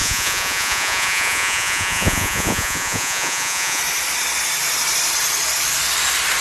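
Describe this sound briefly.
Snap-on toy electric train set running around its track.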